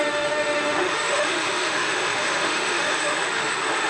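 Johansson drill press running steadily on its motor driven by the variable frequency drive, a loud even machine noise with a thin high whine on top.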